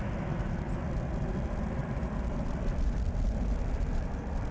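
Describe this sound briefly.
Boeing jetliner turbofan engines at takeoff power.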